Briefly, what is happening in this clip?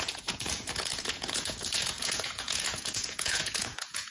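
Foil wrapper of a trading card pack crinkling and tearing as it is handled and ripped open.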